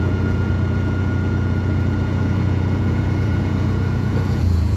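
Auto-rickshaw engine running steadily under way, a low rumble heard from the passenger seat, with a faint high whine that stops near the end as the rumble grows a little louder.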